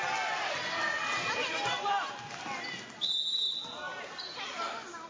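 A referee's whistle blows once, a short, sudden, high blast a little past halfway through, stopping play. Around it are spectators' voices and a basketball bouncing on the gym floor.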